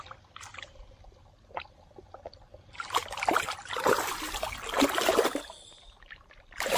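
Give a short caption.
Shallow, muddy pond water splashing and sloshing around a large kohaku koi as it is grabbed and held by hand.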